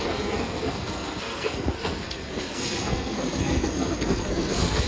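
A New York City subway train of R68 cars running past on the rails: a steady rumble with the wheels clacking over rail joints.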